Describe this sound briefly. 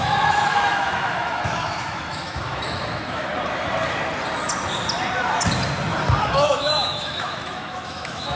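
Indoor volleyball in a large, echoing gym: players' voices calling and shouting across several courts, with sharp smacks of volleyballs being struck and bouncing on the hard court floor, a few of them standing out above the rest.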